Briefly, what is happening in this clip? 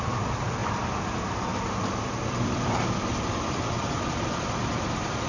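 Chevrolet truck's engine idling steadily.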